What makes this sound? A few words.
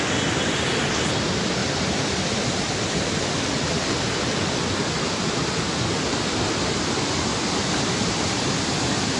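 river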